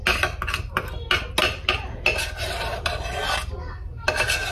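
A spoon scraping cooked grits out of a stainless saucepan: about a dozen short scrapes and taps of the spoon against the pan, with a brief pause a little after the middle.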